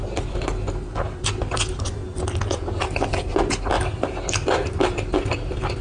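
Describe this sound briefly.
Close-miked wet chewing and smacking of a mouthful of rice pulao and curry, with the clicks and squelches of fingers mixing the rice by hand.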